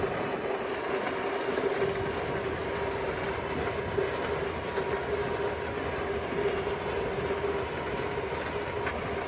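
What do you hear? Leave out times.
Case tractor working a Maschio Gaspardo power harrow through dry, cloddy soil: the engine running under load and the harrow's rotors churning the ground, a continuous machine noise with a steady whine held throughout.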